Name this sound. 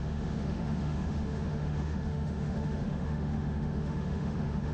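ATV engine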